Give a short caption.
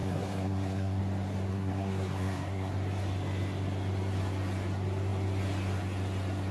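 Small DC toy motor running steadily, spinning the flywheel of a homemade model chaff cutter with a continuous buzzing hum.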